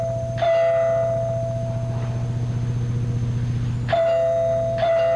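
Two-tone doorbell chime, ding-dong, rung twice: once at the start and again about four seconds in, each note ringing on over a steady low hum.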